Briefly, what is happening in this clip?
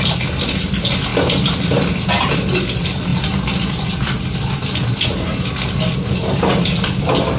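Food frying in hot oil in a wok, sizzling and crackling steadily while a metal spatula stirs it, over a steady low hum.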